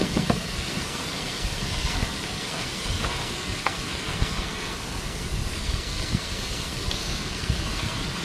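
Onion, capsicum, garlic and ginger sizzling steadily in curry paste in a steel pot on a portable camp stove, stirred with a metal spoon that clinks against the pot a few times.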